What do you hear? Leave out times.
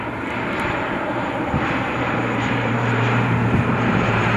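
Four-engine C-130J Super Hercules turboprop transport flying overhead, a loud steady propeller drone with a low hum that builds gently.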